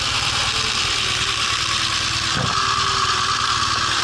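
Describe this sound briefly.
BMW R 1200 GS boxer-twin engine running under a steady rushing noise on a helmet-mounted camera as the motorcycle slows and pulls up.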